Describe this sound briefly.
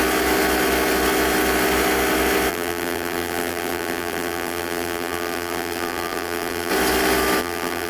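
Air compressor for a pneumatic nail gun running continuously with a steady drone and a fast even pulsing underneath, the sound of it filling its tank.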